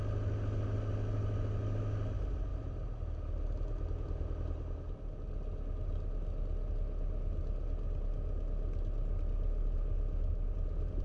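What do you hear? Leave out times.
Socata TB-9 Tampico's four-cylinder Lycoming piston engine and propeller running steadily at taxi power, heard from inside the cockpit.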